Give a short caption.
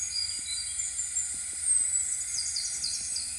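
Birds chirping and twittering in many short, quick calls over a steady high insect drone, like a countryside nature ambience.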